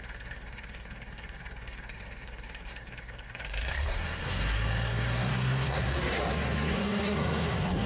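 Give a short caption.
Farm tractor with a front-end loader.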